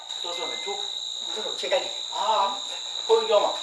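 Crickets trilling steadily as a continuous high-pitched drone, with brief low voices underneath.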